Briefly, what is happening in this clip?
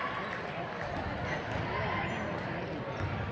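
Basketball bouncing on a gym's hardwood floor under constant crowd chatter and shouting, echoing in a large gym.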